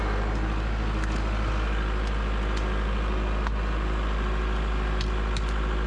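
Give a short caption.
Woodland Mills HM130Max portable band sawmill running steadily, its gas engine under load as the blade saws through a log.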